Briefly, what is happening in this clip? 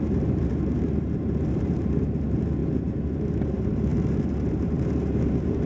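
Jet airliner's engines and rushing air heard inside the passenger cabin as a steady low rumble while the plane climbs after takeoff.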